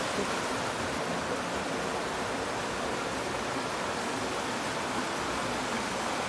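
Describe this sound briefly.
Small mountain-river waterfall spilling over rock ledges into a pool: a steady rush of falling water.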